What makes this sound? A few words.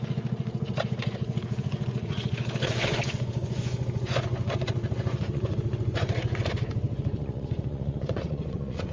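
engine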